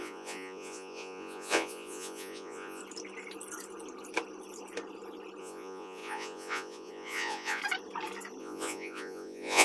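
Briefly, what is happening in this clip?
Soft wet squelches and drips as boiled yufka pastry sheets are lifted from a colander and laid into a tray, with scattered small clicks over a steady low hum.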